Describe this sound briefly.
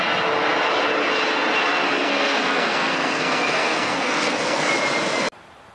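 Boeing 767's twin jet engines at takeoff thrust as the airliner lifts off and climbs past: a loud, steady jet roar with a whining tone that slowly falls in pitch.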